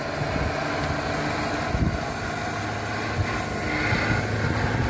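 Steyr-Puch Haflinger's small air-cooled flat-twin engine running as the vehicle drives over a dirt track, a steady low hum that grows a little louder toward the end.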